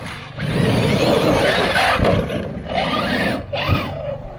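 Electric radio-controlled truck running on a dirt track, its motor whining and tyres scrabbling in the dirt, with a sharp knock a little past two seconds in and another near four seconds.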